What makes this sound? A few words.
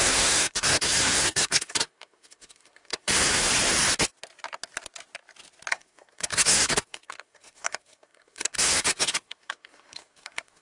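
power drill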